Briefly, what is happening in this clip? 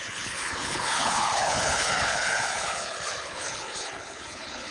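JetMunt 210 turbine of a Tomahawk XXL L-39 Albatros model jet on a low fast pass.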